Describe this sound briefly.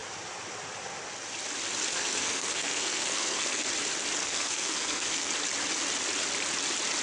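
Creek water rushing and splashing over flat stone ledges in small cascades.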